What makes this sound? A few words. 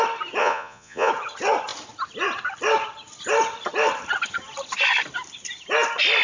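chicken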